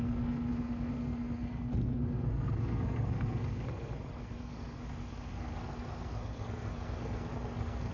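Compressed air hissing steadily from a leak behind the lorry's passenger-side front step, over its idling diesel engine, with one sharp knock about two seconds in. The mechanic reckons the valve on the bottom of the air dryer has probably gone.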